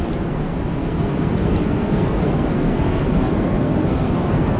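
Steady rain falling on lake water: an even rushing hiss, with a few faint, sharp drop ticks.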